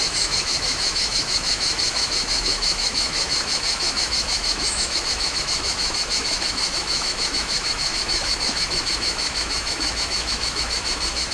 Route de Tavernes, Barjols, Frankreich - summer (lunchtime) at the creek
at the creek: cicadas, aeroplane removed, cars removed, now and then some birds.